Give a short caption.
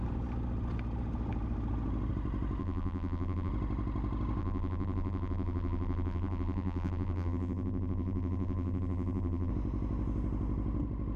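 A 2001 Yamaha YZF-R1's inline-four engine, heard from a helmet-mounted camera, runs at a steady cruise.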